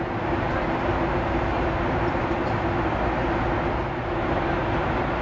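Steady cabin noise of a Boeing 757-200 airliner in flight: an even rush of engine and airflow noise with a steady low hum running under it.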